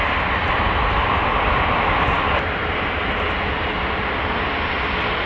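Airbus A380's four Rolls-Royce Trent 900 jet engines running at low taxi thrust, a steady rumble and hiss. There is one brief thump just after the start, and the level drops a little about two and a half seconds in.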